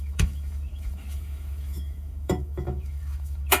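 Two sharp metal clinks from the RV's oven and range being handled, one about half a second in and a louder, briefly ringing one near the end, over a steady low hum.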